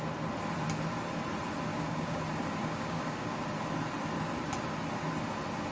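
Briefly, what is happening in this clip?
Steady whirring hum and hiss of a running kitchen appliance fan, with three light metallic clicks of kitchen tongs spread through it.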